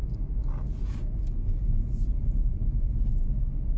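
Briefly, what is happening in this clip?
Car on the move, heard from inside the cabin: a steady low rumble of engine and road noise, with a few faint brief clicks.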